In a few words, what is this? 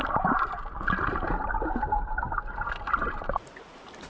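river water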